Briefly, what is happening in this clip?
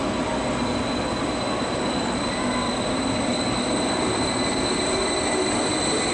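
Stadler FLIRT electric multiple-unit train moving slowly through the station, its wheels giving a thin, high, steady squeal.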